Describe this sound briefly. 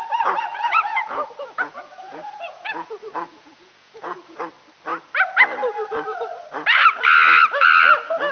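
Several voices making wordless, bending vocal cries in four loud bursts, with scattered smaller cries between them.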